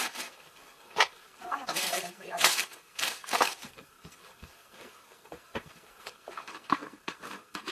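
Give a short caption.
Kitchen handling sounds: a plastic bag crinkling in quick bursts, with clicks and knocks of things being set down and a plastic jar being handled.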